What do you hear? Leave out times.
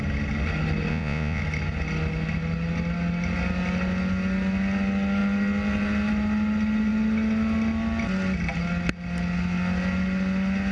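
Enduro race car's engine heard from inside the cockpit, held at high revs.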